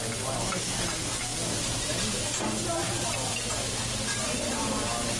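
Diced beef sizzling on a hot teppanyaki griddle while a hibachi chef stirs it with a metal spatula and fork, the utensils scraping and clicking against the steel plate now and then.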